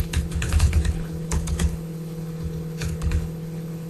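Computer keyboard typing: a quick run of keystrokes in the first two seconds, then sparser taps.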